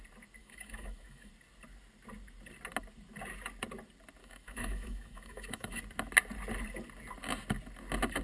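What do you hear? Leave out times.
Choppy water slapping and splashing against a small motorboat's hull, with irregular knocks, over an uneven low rumble of wind buffeting the microphone.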